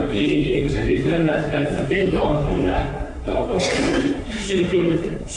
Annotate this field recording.
In the small Pierre de Coubertin auditoire, a course of politics.